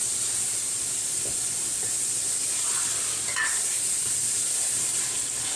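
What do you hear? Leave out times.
Chicken pieces sizzling in tomato paste in a metal pot while a wooden spatula stirs them. There is a steady high hiss of frying, with a few knocks of the spatula against the pot.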